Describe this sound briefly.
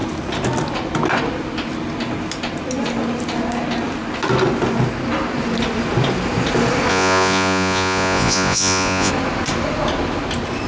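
Scattered clicks, taps and knocks of a screwdriver and the plastic casing and ink-tank parts of an Epson L120 inkjet printer as it is screwed and snapped back together.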